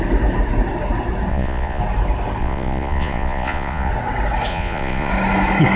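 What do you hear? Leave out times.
GE Spacemaker JVM230B microwave oven running with its case off: a steady low rumble of its fan.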